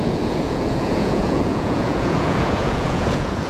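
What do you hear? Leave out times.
Ocean surf breaking and washing over a shallow rock reef, with wind buffeting the microphone.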